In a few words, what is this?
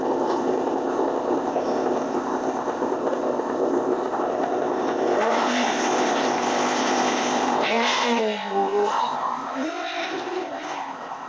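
race car engine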